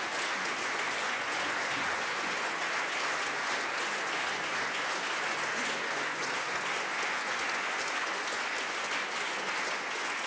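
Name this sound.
applause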